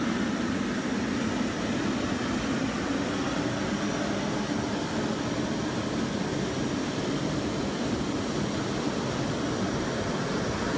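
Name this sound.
jet engine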